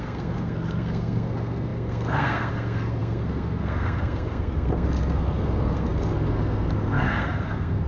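An engine running with a steady low hum that shifts lower about five seconds in, with wind on the microphone.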